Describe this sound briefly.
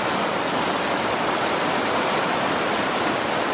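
Whitewater river rapids rushing over boulders: a loud, steady wash of churning water.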